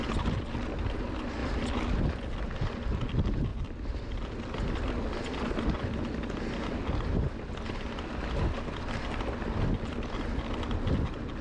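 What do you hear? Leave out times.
Wind buffeting the microphone, a steady rumbling noise that rises and falls in gusts.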